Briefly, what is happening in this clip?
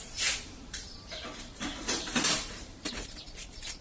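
Scattered knocks, clinks and rustles of kitchenware being handled and set down.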